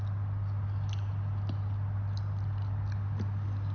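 Someone chewing a last mouthful with closed lips, a scattering of short small clicks, over a steady low hum.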